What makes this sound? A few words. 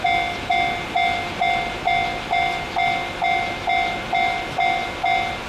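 crossing bell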